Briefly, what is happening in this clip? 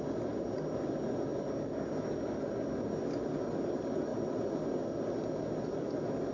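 Steady rushing noise of a forge running, with a faint metallic click now and then from pliers working hot wire.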